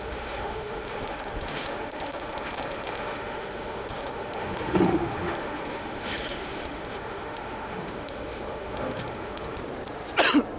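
A man coughing twice, about a second apart, near the end, over a steady background hum with scattered light clicks and clatter.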